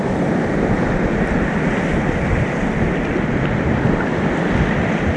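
Steady wash of small waves in shallow seawater, with wind buffeting the microphone.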